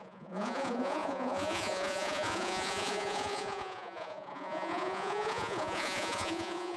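Porsche 911 GT3 RS's naturally aspirated flat-six revving hard through a hairpin. Its pitch jumps up and down several times about half a second in, climbs and falls in a long sweep, then climbs again as the car passes close near the end.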